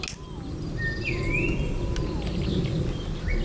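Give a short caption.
Camping gear being moved and handled.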